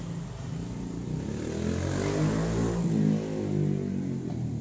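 A motor vehicle's engine passing by: its hum swells to a peak about halfway through and then fades. A short click comes right at the start.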